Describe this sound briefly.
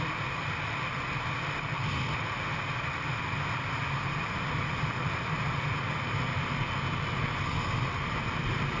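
Yamaha YZF-R6 sportbike's inline-four engine running at high speed, mostly buried under a steady rush of wind on the microphone. The engine note climbs slowly now and then.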